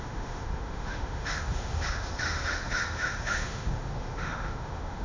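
Crows cawing as they mob a circling bird of prey: a quick run of about seven short caws about one and a half seconds in, then two more spaced a second apart.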